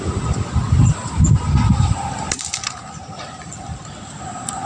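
A single sharp air rifle shot about two and a half seconds in, with a few faint clicks just after. Before it there is low rumbling noise on the microphone.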